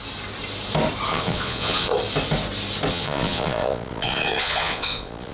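Kitchen clatter: crockery and utensils knocking and clinking as things are handled in and around a wall cupboard, a string of separate light knocks with a brief ringing clink later on.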